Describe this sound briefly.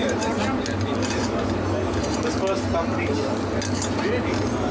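A metal fork clinking and scraping against a small black iron kadai as a thin pancake is loosened from the pan, in repeated small clicks. Under it runs a steady low hum and a murmur of voices.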